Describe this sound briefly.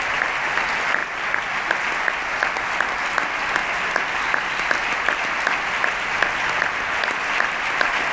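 Audience applauding steadily.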